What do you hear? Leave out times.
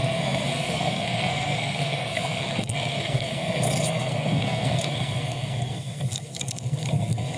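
Steady road and traffic noise heard from a moving bicycle, with cars around.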